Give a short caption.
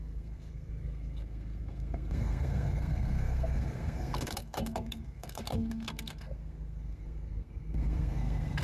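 A car creeping forward with a low rumble while its tyre crushes objects laid on the road, giving several separate bursts of sharp cracking and crunching.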